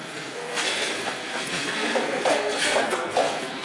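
Room noise of a large open workshop space: a steady hiss with a few short knocks and faint snatches of voices.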